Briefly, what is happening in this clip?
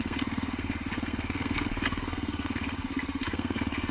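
Kawasaki KLR650's single-cylinder four-stroke engine running steadily while the bike rides a rough dirt trail.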